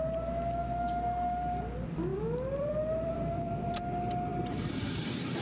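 A vehicle motor sound goes with the toy crane truck: two whines each climb in pitch and then hold steady for about two seconds, over a steady low rumble. The second whine starts just after the first stops.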